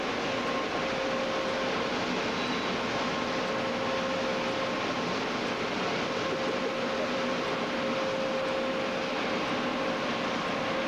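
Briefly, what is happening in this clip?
Automatic car wash machinery running: a steady, loud rushing noise with a constant humming tone underneath.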